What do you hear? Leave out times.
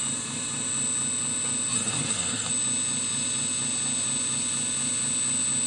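RC truck sound module playing a truck diesel idling steadily through the model's speaker.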